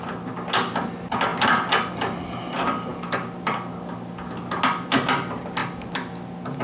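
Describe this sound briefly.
Key turning in a four-jaw lathe chuck, tightening its jaws onto a wooden V-block: a run of irregular metal clicks and short rattles.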